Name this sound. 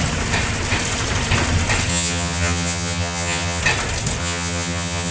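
passenger train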